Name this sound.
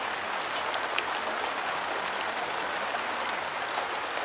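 rain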